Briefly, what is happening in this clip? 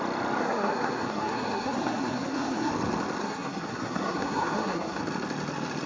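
Small motorcycle engine running while riding at low speed.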